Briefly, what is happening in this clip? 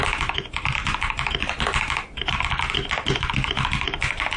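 Steady, fast typing on a mechanical keyboard fitted with lubed Cherry MX Black linear switches and ASA profile keycaps. It is a continuous stream of key clacks with only a brief break or two.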